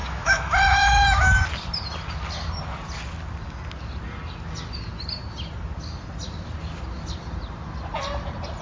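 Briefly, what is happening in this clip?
A rooster crowing.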